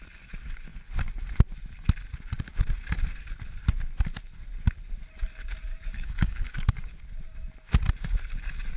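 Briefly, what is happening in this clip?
Mountain bike descending a snowy, muddy trail: wind rumbling on the microphone, tyres hissing through snow and mud, and the bike rattling and knocking irregularly over bumps.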